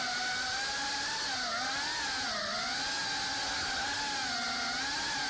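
GEPRC CineLog35 cinewhoop FPV drone's four brushless motors and ducted propellers whining steadily, the pitch wavering up and down with the throttle, dipping lowest about one and a half to two and a half seconds in.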